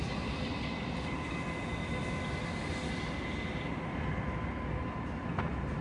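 Light-rail train running at speed, heard from inside the passenger car: a steady low rumble with a thin, steady whine above it, and a single click about five and a half seconds in.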